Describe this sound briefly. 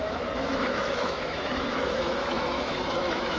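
Traxxas X-Maxx electric RC monster truck's motor and drivetrain whining as it tows a manual reel mower through grass, its pitch shifting with speed, mixed with the whirr of the spinning reel blades.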